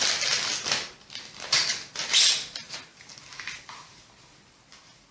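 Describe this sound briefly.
Crinkling and rustling of a clear plastic bag as a fabric blood-pressure cuff is pulled out and handled.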